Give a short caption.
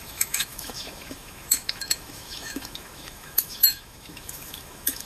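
Eating sounds: a metal spoon clicking and scraping against a ceramic bowl of beef stew, with chewing. Irregular sharp clicks throughout.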